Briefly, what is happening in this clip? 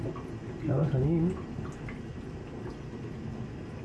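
Thin stream of tap water running from a faucet-mounted Brita filter, trickling and dripping onto cupped wet hands and into a stainless-steel kitchen sink.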